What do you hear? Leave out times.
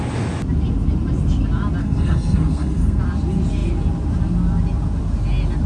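Milan metro train.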